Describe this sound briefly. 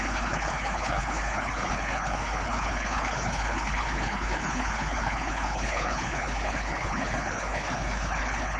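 Steady, even background noise: a constant hiss over a low hum, unchanging throughout.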